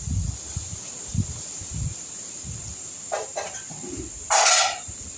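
A dog barks once, short and loud, a little before the end, after two fainter short yaps.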